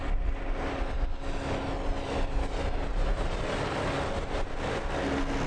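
Tractor's diesel engine running steadily as the tractor drives up the road toward the listener, a constant engine tone with no change in revs.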